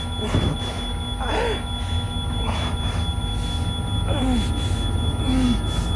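A man groaning in pain, short falling moans roughly every second, over a steady high ringing tone and a low rumble.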